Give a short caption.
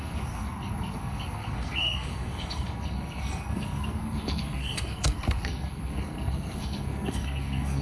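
Open-air ambience.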